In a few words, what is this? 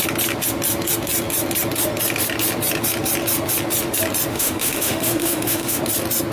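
scraping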